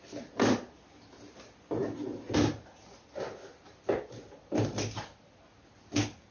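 A cardboard box being opened by hand: packing tape and plastic wrapping rustling and crinkling in short stretches, with four sharp knocks or snaps spread through.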